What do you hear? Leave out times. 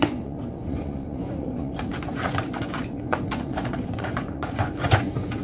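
Irregular clicks and taps of hands and a screwdriver on a variable-frequency drive's plastic housing and circuit board as it is taken apart, over a steady low hum.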